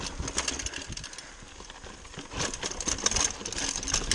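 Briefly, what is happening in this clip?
Giant Talon 3 29er hardtail mountain bike ridden fast over a rocky, rooty dirt trail: tyres rolling on dirt and stones with a steady run of rattles and clicks from the bike, and heavy low rumbles of wind on the camera microphone in several stretches.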